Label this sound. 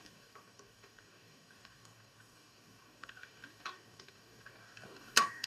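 folding stool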